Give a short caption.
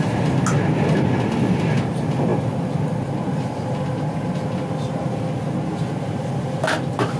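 Interior running noise of an InterCity 225 Mark 4 passenger coach: a steady low rumble of wheels on rail, with a few sharp knocks.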